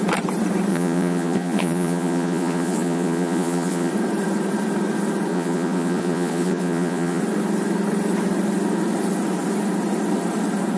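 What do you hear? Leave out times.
Cruiser motorcycle engine running at a steady pace while riding, under a constant rush of wind and road noise.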